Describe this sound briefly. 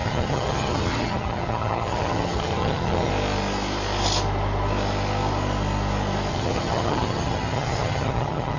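Electric motor running steadily with a low hum, driving a polishing wheel on its extended shaft, while a Honda CBR650 aluminium rear footrest is pressed against the wheel to polish it. The rough hiss of the part on the wheel comes and goes as it is pressed and eased off.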